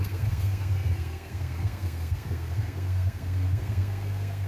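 A low, uneven rumble like a motor vehicle's engine running, with a faint click about a quarter of a second in.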